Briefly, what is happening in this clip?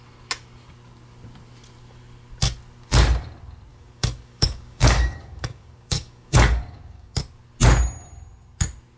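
A hammer driving a domed expansion plug into the housing of a Ford tractor leveling box.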